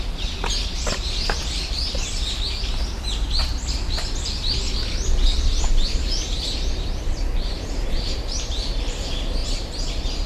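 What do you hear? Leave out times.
Many small birds chirping without pause, a dense chatter of short high calls, over a steady low rumble.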